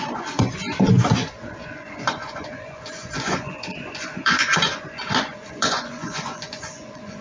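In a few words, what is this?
handling noise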